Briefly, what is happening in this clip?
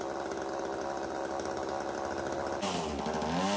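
Echo CS3000 two-stroke chainsaw engine driving a Versa Tool water pump attachment.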